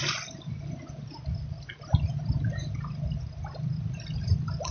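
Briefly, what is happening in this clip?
Water sloshing and dripping at the edge of a reservoir, over a steady low rumble, with two short splashy hisses.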